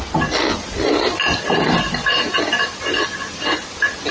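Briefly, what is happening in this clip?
A person chewing and biting food, an irregular run of short chewing sounds.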